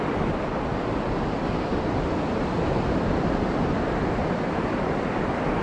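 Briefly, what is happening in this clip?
Ocean surf: a steady wash of waves.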